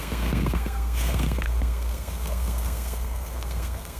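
A few short, irregular crunches and knocks, bunched in the first two seconds, over a steady low rumble of wind on the microphone.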